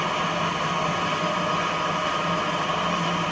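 Stepper-motor-driven rotor of a mechanical television with four spinning LED strips, running at steady speed: an even whirring hum with several held tones.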